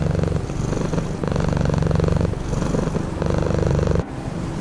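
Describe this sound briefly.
Domestic cat purring steadily.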